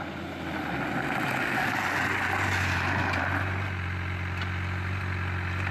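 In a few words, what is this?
motorcycle engine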